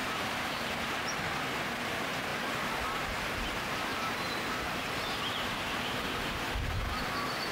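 Outdoor countryside ambience: a steady soft hiss with a few faint, brief bird chirps, and a short low rumble near the end.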